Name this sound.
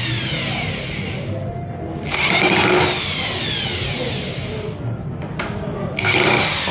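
electric drill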